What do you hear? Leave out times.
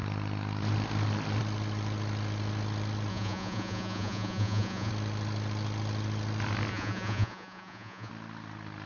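1948 Farmall M tractor's four-cylinder engine running at a steady speed as the tractor drives away through the snow.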